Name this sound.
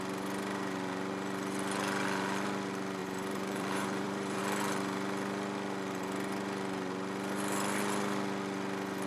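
lawn mower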